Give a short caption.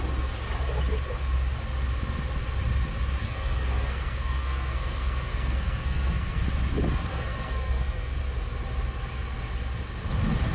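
Boat engine running with a steady low rumble and a faint constant whine.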